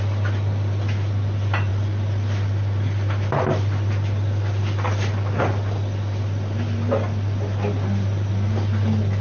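A few sharp knocks and clicks of kitchen things being handled on a counter, one of them a bottle set down beside a plastic mixing bowl. The loudest is a double knock about three seconds in, with single clicks later. A steady low hum runs underneath.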